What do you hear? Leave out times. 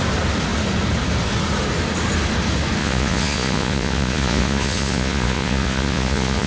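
Loaded covered hopper cars of a freight grain train rolling past: a steady, loud rumble of steel wheels on rail, with brief high-pitched wheel screeches several times.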